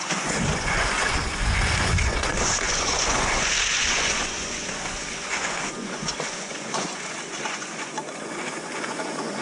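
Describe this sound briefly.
Skis sliding and scraping over packed snow on a downhill run.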